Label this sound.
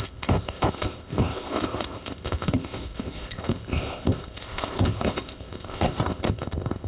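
metal parts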